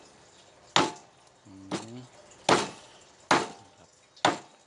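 Meat cleaver chopping raw chicken on a thick round wooden chopping block: five sharp chops, unevenly spaced about a second apart. A brief murmur of a man's voice comes between the second and third chop.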